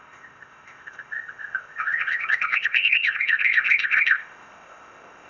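Yellow-vented bulbul singing. A few soft notes lead into a loud, rapid run of chattering notes from about one and a half seconds in, lasting about two and a half seconds and stopping abruptly.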